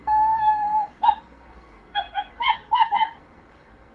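Interactive plush toy dog's speaker playing puppy sounds, set off as its head is stroked: a long steady whine that drops at its end, then a string of about six short high yips.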